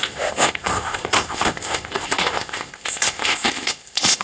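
Scissors cutting a clear plastic bag, the thin plastic crinkling as it is handled: faint, irregular crackles and snips.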